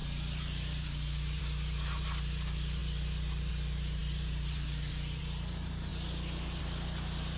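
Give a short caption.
Water hissing steadily from a hose spray nozzle as a trailer is washed down, over the steady drone of an engine running.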